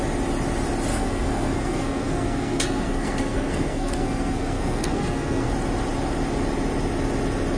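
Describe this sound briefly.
Steady hum of a running machine, level and unchanging, with a few faint light clicks as wires are screwed into a temperature controller's terminals.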